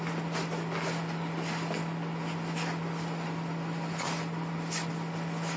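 Maltese dog rolling and wriggling on a towel on a wooden floor: scattered soft rustles and light knocks, the sharpest about four seconds in, over a steady low hum.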